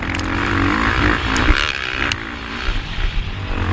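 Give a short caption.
A dirt bike engine ridden hard on a motocross track, revving up and down with the throttle.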